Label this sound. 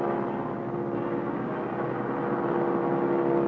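airplane engine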